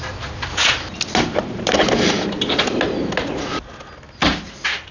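Wooden saw handle and jig being handled on a drill press table: a string of irregular knocks, clicks and scrapes of wood and metal. A metal toggle clamp is pressed down on the handle, with one sharp clack about four and a half seconds in.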